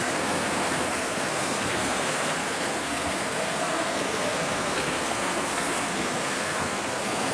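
Fast-flowing river water rushing steadily past a stone-lined bank.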